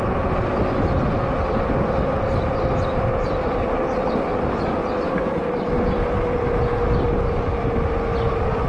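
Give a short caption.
Rize Blade 2 e-bike under way.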